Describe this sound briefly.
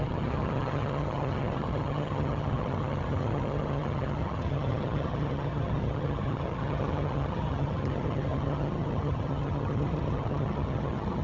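Wind buffeting the microphone over the continuous wash of heavy storm surf breaking on the beach.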